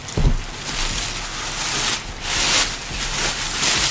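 Plastic wrapping crinkling and rustling as a large wrapped statue base is handled and unwrapped, with a low thump about half a second in.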